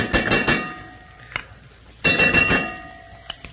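A metal spoon knocking against cookware as butter is spooned into a saucepan: two quick runs of clinks, one at the start and one past the middle, each leaving a short metallic ring.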